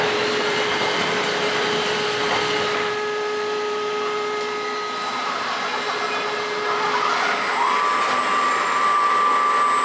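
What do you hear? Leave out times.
Hydraulic pump and electric motor of a 1/14 scale LESU Komatsu PC360 RC excavator running with a steady whine. Its pitch steps up and down several times as the arm and grab are worked.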